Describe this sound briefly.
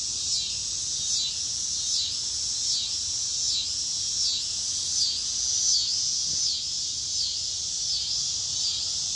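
Dense, high-pitched chorus of insects singing steadily in the woods.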